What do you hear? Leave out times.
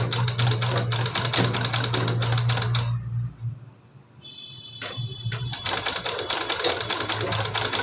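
Sewing machine stitching in three runs.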